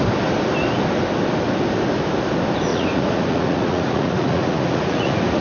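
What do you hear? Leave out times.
Caribbean surf breaking on rocks and shore below, a steady wash of noise.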